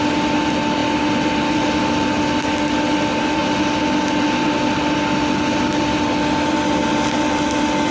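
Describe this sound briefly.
DC TIG welding, with a steady electrical hum from the arc and power source holding two fixed tones throughout.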